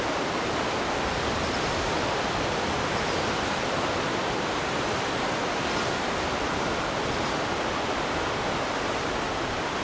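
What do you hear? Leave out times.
Steady, unbroken rushing of water, even in level throughout.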